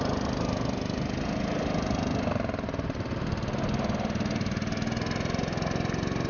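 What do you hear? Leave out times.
John Deere AMT 600 utility vehicle's engine running.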